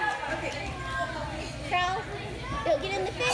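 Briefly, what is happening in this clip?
Children's voices, high-pitched chatter and calls, over a steady low hum.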